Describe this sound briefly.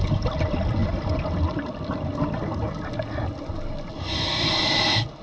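A scuba diver breathing through a regulator, heard underwater.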